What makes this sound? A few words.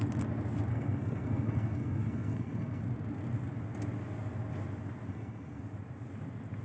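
car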